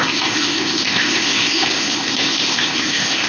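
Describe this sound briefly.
Chicken, potato and carrot pieces frying in hot oil in a nonstick wok: a steady sizzle.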